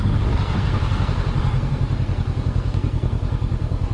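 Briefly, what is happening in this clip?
Honda CB500X's parallel-twin engine running at steady, low revs, a low even pulsing thrum.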